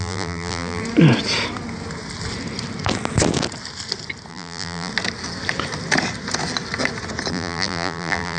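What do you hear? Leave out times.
Honeybees buzzing around a hive entrance, a couple passing close with a falling buzz, mixed with rustling and crinkling as the entrance is stuffed and plugged by hand.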